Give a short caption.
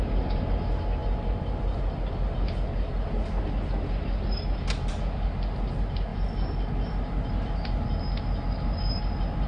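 N scale model train running on the layout: a steady mechanical running noise with fast fine ticking.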